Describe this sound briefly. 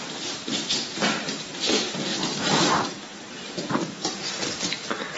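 Yorkshire terrier puppies scampering and scuffling on a wooden floor as they chase a ball: faint, irregular pattering and scraping of paws and claws.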